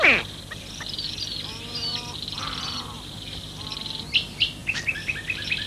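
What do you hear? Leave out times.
Wild birds calling.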